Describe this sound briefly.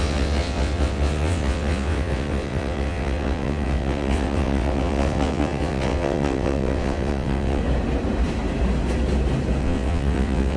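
Freight train tank cars rolling past close by.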